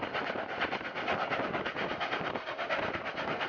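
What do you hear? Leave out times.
Union Pacific 844, a 4-8-4 steam locomotive, running hard at speed: its exhaust beats come so fast that they run together into a steady chuffing, mixed with the noise of the train on the rails.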